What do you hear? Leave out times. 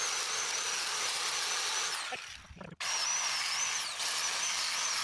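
A handheld power tool spinning a wire wheel against the drive axle hub flange, scrubbing off old gasket material.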